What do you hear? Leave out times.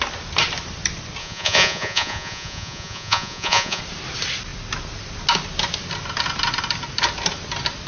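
Irregular sharp clicks and taps of small metal parts as the winch crank and rope drum of a pressed-steel 1960s Tonka ramp hoist toy truck are handled and fitted by hand.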